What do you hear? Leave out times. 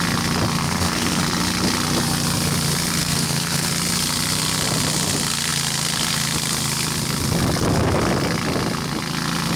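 A small boat's engine running steadily while under way, over a steady hiss of wind and rushing water.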